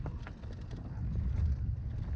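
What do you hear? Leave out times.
Mountain bike ridden down a dirt woodland singletrack: tyres rolling over leaves and soil, with wind rumbling on the microphone and scattered clicks and rattles from the bike over bumps.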